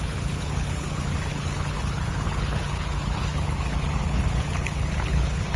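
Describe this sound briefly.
Steady city street traffic noise: a low rumble with a hiss of tyres on the slushy road.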